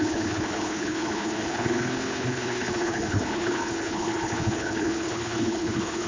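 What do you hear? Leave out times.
440 two-stroke engine on a homemade golf cart running steadily.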